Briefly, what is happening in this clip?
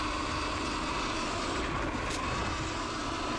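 Sur Ron X electric dirt bike cruising on a gravel trail at about 20 mph. The motor and drivetrain give a steady whine that rises and falls slightly as the speed changes, over loud wind and tyre noise.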